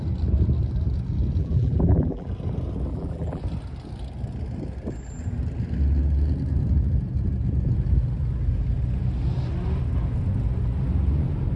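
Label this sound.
car engine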